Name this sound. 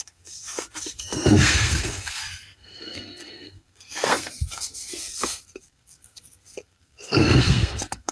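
paper pages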